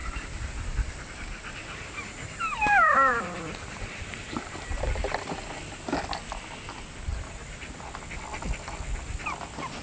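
Samoyed puppies play-fighting with an adult American Akita: a loud, wavering, falling puppy whine about two and a half seconds in, then a couple of short high yips near the end, with scuffling throughout.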